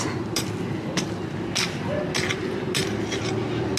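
Metal hand hoe chopping into hard clay soil: about seven evenly spaced strikes, a little more than half a second apart.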